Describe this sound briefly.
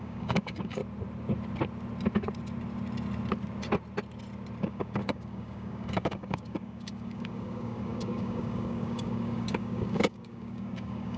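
Steel BMX spokes clicking and jingling against the hub flange and rim as they are threaded and bent into place while lacing a 36-hole wheel, with many irregular metallic ticks.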